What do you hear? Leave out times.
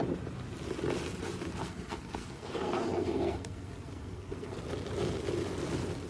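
Hands squeezing, crumbling and sifting powdery gym chalk: soft, irregular crunches and rustles.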